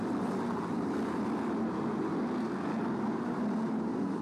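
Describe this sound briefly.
Several BriSCA F1 stock cars' V8 engines racing around a shale oval, a dense steady engine noise whose pitch rises again and again as the cars accelerate out of the bends.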